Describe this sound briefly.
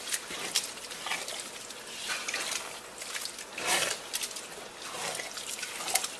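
Spatula stirring washed rice through thick tomato sauce in a large pan.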